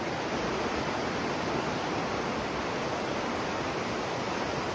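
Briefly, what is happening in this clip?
A steady, even rushing hiss with no clear rhythm.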